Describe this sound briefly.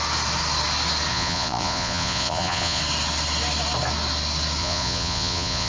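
Large sawmill band saw running and cutting through a log, a steady hiss over a low machine hum.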